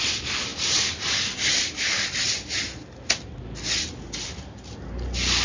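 Stiff stick broom scrubbing wet cement slurry into a concrete roof surface in quick repeated strokes, two or three a second: the rubbing stage of cement-ghotia waterproofing. The strokes pause a little past the middle, where there is one sharp click, and start again near the end.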